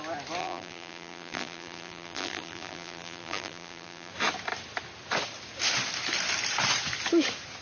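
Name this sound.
pole sickle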